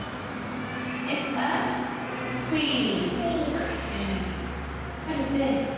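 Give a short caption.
Soft, brief speech from a woman and a young child.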